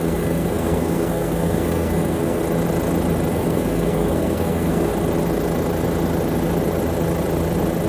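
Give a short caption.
Aircraft engine running steadily in flight, heard from on board: a constant loud drone made of several steady tones.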